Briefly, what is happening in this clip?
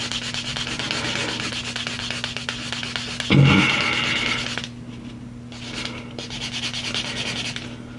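Fingernail buffing block rubbed in quick back-and-forth strokes over small plastic model-kit parts, a soft, faint scratchy sanding that scuffs the smooth plastic so primer will hold.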